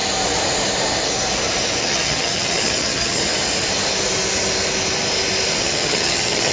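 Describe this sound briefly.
Steady, even machine noise of a CNC machining center milling steel, without distinct strikes or rhythm, fitting a cut made without chatter. Faint steady tones come and go in the background.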